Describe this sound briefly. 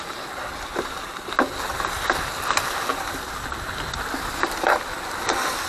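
Mountain bike clattering over rough trail: a low steady rumble with irregular sharp clicks and knocks.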